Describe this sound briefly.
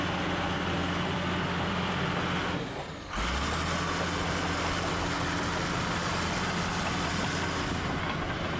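Crawler bulldozer's diesel engine running steadily.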